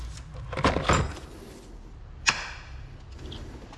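Work noise in a car's engine bay: a heavy, muffled knock about a second in, then a single sharp click halfway through, over a steady low hum.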